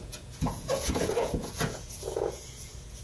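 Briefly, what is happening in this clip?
Scattered scratching and rubbing handling noises from hands working on parts in a truck engine bay.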